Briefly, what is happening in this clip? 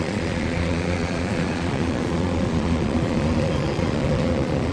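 City street traffic: a steady wash of truck and vehicle engine noise, with a constant hum held almost throughout and a few gentle swells as vehicles pass.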